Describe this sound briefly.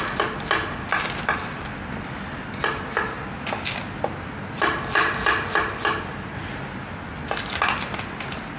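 Kitchen knife chopping on a cutting board.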